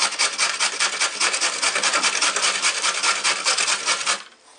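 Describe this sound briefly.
A carrot being grated on a metal box grater.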